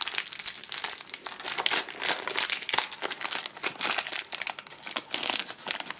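A crinkly Milka Snowballs chocolate wrapper being crumpled and torn open by hand, a dense crackling that stops near the end.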